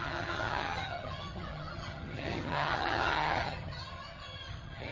中正區梅花里, Taipei City - occupied
Student activism, Walking through the site in protest, People and students occupied the Executive Yuan